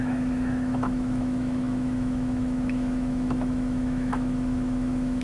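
A steady low hum on the recording, with about five faint computer-mouse clicks scattered through it.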